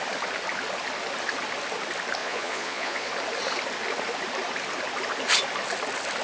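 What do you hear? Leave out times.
Steady rush of creek water flowing.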